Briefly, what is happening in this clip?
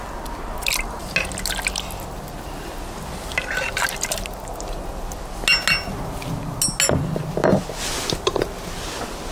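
Pieces of food dropped by hand into water in a metal pot, giving small splashes and drips, and a metal utensil knocking and clinking against the pot.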